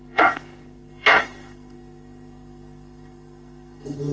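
Two sharp knocks on a door, about a second apart, over a steady low hum.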